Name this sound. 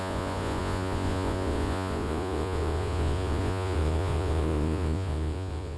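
aircraft engine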